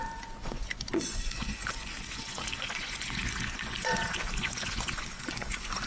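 Eggs tapped on the rim of a cast iron skillet and cracked into hot grease. There are two sharp taps that make the pan ring briefly, one at the start and one about three and a half seconds in, over the steady sizzle of frying.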